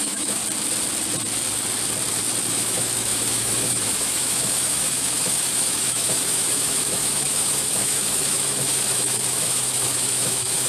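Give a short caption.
Truck engine running steadily, heard inside the cab while driving in heavy rain.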